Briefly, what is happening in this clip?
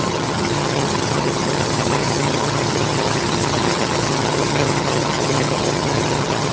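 Both Rolls-Royce Merlin V-12 engines of a de Havilland Mosquito running together with propellers turning, a loud steady drone.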